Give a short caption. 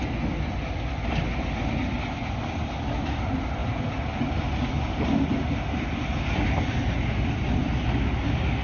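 TU2 narrow-gauge diesel locomotive's V12 diesel engine running steadily as the locomotive slowly moves a detached bogie along the rails, with a couple of short metallic knocks.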